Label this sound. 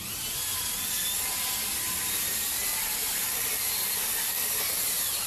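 RC truck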